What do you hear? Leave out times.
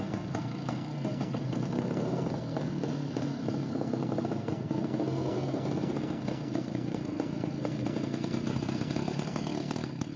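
IZh-49 motorcycle's single-cylinder two-stroke engine running as it is ridden around, with an even rapid exhaust beat.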